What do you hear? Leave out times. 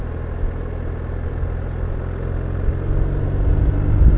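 A 2022 BMW R1250 RT's boxer-twin engine pulling under way, its note rising as the bike gathers speed.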